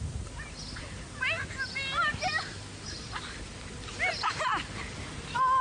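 A high-pitched human voice giving short wordless cries or calls, which grow louder near the end.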